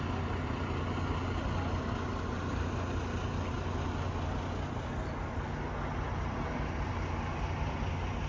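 Steady low rumble of an idling vehicle engine over outdoor traffic noise, unchanging throughout.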